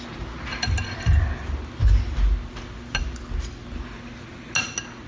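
A spoon or fork clinking against a noodle bowl in scattered light taps while eating, with a few dull thumps in the first half and one sharper clink near the end.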